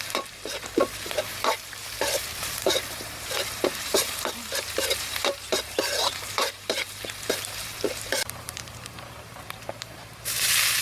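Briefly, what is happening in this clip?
Metal spatula scraping and clacking against an aluminium wok as vegetables are stir-fried.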